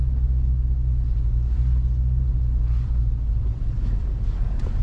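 Vehicle driving slowly along a dirt forest trail, a steady low engine and road rumble heard from inside the cab, with a few faint knocks from about three seconds in.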